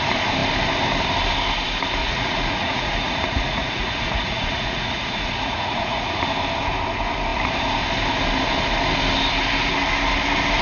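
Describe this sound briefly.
Motorcycle engine running steadily with wind rush while riding on the road.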